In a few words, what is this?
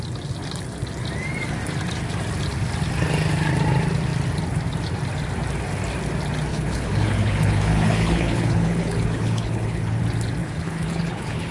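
deep frying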